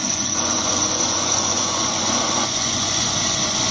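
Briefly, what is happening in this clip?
Schwamborn BEF 320 EX concrete milling machine (scarifier) running steadily, its electric motor driving the cutter across a concrete surface, with a constant high whine over the grinding noise.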